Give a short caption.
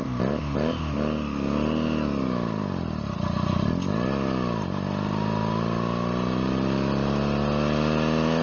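Junak M11 Cafe motorcycle engine riding through traffic.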